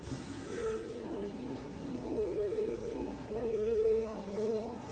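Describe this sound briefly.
Liebherr R 930 crawler excavator running, with a steady high whine over the engine.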